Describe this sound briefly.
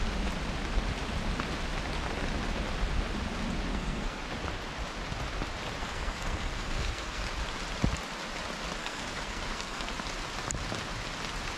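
Steady rain falling: a constant hiss with scattered ticks of individual drops hitting close by.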